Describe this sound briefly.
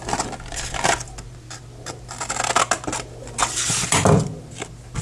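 A pen marking a line on the paper back of a sandpaper sheet makes faint scratches.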